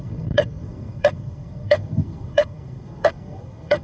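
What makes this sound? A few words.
ticking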